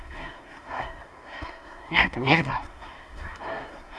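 Footsteps crunching through dry leaf litter and brush at a fast walk, in an irregular run of thuds and rustles. Two louder sounds come close together a little over two seconds in.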